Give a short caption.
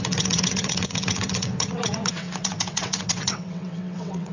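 Rapid metallic clicking and clinking of steel transmission parts (snap rings, gears and shafts) being handled during assembly.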